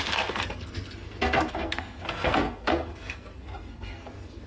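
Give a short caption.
Packaging crinkling and crackling, with irregular knocks and clatter of groceries being handled and put away.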